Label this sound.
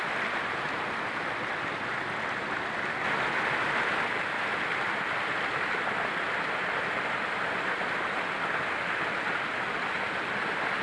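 stream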